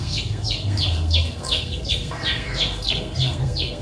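Bird chirping rapidly and continuously: high, short peeps that each drop in pitch, about four a second.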